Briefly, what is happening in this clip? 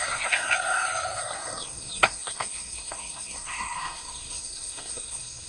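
Chickens clucking and calling at intervals.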